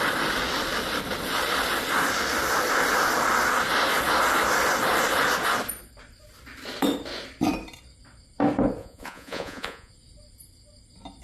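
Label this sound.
gas torch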